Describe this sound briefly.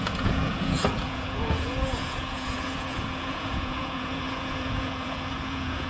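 A fire engine's motor runs steadily with a constant low hum.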